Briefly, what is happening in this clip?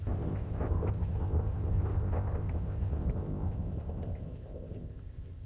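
Rolling thunder with rain.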